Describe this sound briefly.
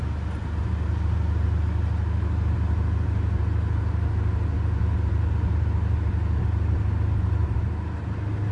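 Engine of a squarebody Chevrolet pickup running at road speed under a heavy load, heard from inside the cab as a steady low drone over road noise. Its pitch shifts a few times along the way.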